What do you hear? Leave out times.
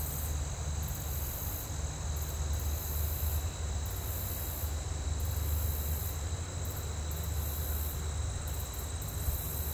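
Insects trilling in a high, pulsing chorus, with two steady high whines and a strong steady low rumble underneath: outdoor ambience of an operating gas processing plant.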